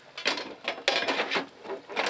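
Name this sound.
deep fryer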